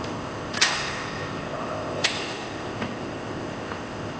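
Sharp metallic clicks and clacks as airsoft gas-blowback gun parts are worked by hand. Two loud clacks about a second and a half apart stand out among a few lighter clicks.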